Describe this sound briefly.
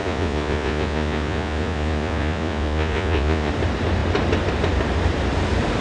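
CrossCountry diesel multiple unit running along the line, a steady rumble that slowly grows louder as it approaches.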